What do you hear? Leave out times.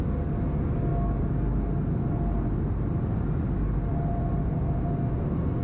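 Loud, steady low drone of a ship's engines and machinery, carried through the vehicle deck, with a faint higher whine that comes and goes.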